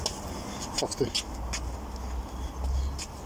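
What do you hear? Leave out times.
Heavy breathing and scuffing of hands and feet on grass from a man doing burpees with press-ups.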